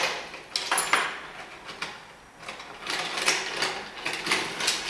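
Cloth, cord and plastic crate handled at close range: irregular bursts of rustling and scraping, busiest at the start and from about three seconds in.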